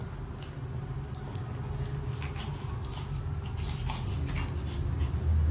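An Ibizan Hound and a Shih Tzu play-wrestling: soft mouthing and scuffling with scattered sharp clicks, and a low rumble building near the end.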